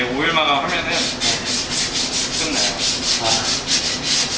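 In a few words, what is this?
sandpaper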